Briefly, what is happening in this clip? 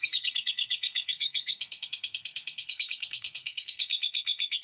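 Masked lovebird singing a long, unbroken ngekek: a rapid, high chattering of chirps without pause.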